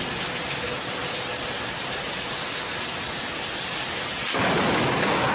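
Heavy rain in a thunderstorm, a steady hiss. About four and a half seconds in, a sudden, louder rush of storm sound lasts for about a second.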